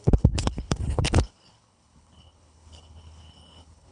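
Phone handling noise: a quick run of loud knocks and rubs in the first second and a half as the phone is swung about, cutting off abruptly. Then it is quiet apart from a faint steady high tone in the second half.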